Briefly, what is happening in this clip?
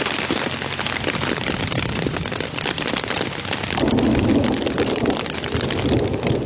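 Heavy rain pelting a tent's fabric in a dense patter of drops.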